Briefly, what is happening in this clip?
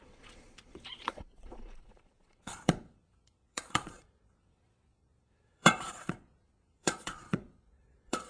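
Plastic toy food and a plastic toy spoon knocking and clattering against plastic bowls and a tabletop: a dozen or so short, sharp knocks at uneven intervals.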